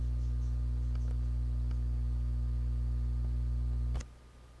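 Steady low electrical hum on the recording, with a few faint clicks of a computer mouse. A sharper click comes about four seconds in, and the hum drops out right after it.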